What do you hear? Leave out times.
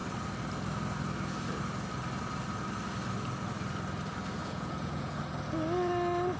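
Outrigger boat's engine running steadily underway, a continuous low rumble.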